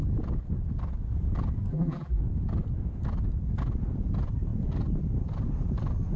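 Hoofbeats of a horse cantering over turf on a cross-country course, a steady rhythm of dull thuds about three a second, heard from the saddle over a constant low rumble of wind on the microphone.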